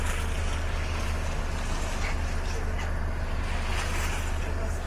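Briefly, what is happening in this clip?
Motorboat engine running with a steady low hum under the rush of wind and water past the hull.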